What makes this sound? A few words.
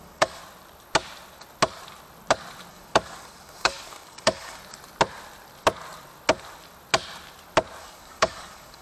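hatchet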